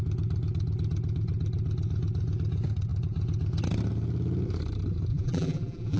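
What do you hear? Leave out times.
Yamaha Road Star Warrior 1700's V-twin idling steadily through a Pacific Coast Star 2-into-1 Roadster exhaust with a Vortex race baffle.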